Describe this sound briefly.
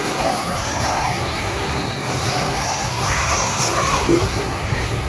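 Several 1/8-scale electric RC truggies racing together, their brushless motors whining up and down in pitch as they speed up and slow down, over a steady wash of noise.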